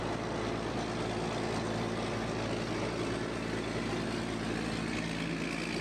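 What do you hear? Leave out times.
Roadside traffic: motorcycles and heavy trucks passing, over a steady low engine drone.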